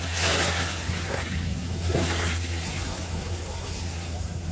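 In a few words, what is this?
waves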